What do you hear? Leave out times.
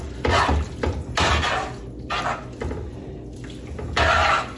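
Metal kitchen tongs tossing fettuccine in butter-lemon sauce in a skillet: roughly ten short, irregular scrapes and clinks of the tongs against the pan.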